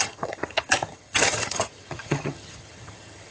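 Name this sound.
handled objects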